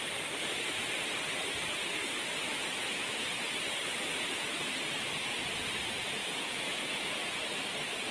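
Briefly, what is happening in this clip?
Waterfall rushing: white water pouring down a broad cascade of rock faces, a steady, loud hiss of falling water.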